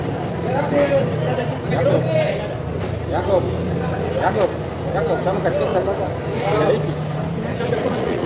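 People talking, untranscribed and partly in the background, over the hubbub of a busy market, with a steady low hum underneath.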